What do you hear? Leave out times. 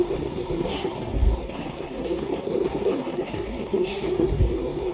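PP plastic cup thermoforming production line running: a steady machine hum and hiss.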